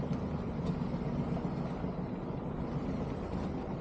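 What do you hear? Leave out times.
Jeep driving, heard as a steady low rumble of engine and road noise.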